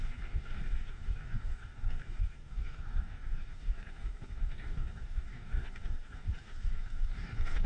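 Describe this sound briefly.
Wind buffeting the microphone as a steady low rumble.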